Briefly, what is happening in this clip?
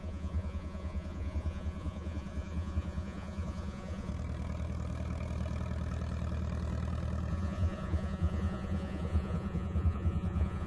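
International Harvester TD-6 crawler's four-cylinder diesel engine running steadily under load as it pushes a vee snow plow through deep snow. It grows steadily louder as the crawler comes closer.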